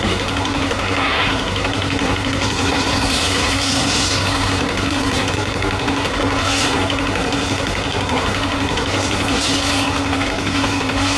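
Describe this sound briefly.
Film projector running: a steady mechanical hum and clatter, with scattered sharp clicks.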